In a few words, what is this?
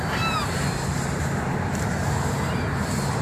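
bird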